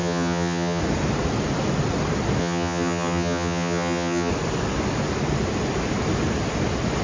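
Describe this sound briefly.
Banias stream cascading over a rock ledge into a narrow chute.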